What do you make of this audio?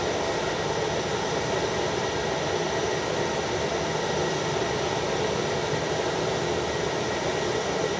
Scary Machine Startup
The roar of a industrial rooftop ventilator coming to life (starts at 00:10). It is a large and scary whirring, mechanical, grinding sound.
Used in Episode 10, "Decoherence" of the Genius-podcast audio drama, and used to be the sound of the Thames Flood Gate being deployed.
scary, factory, IGNITION, air-conditioner, start, machinery, machine, large, outdoor, motor, industrial, ventilator, mechanical, engine, grinding, noise